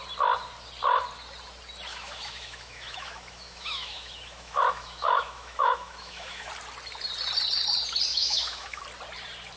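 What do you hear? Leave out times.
Animal calls.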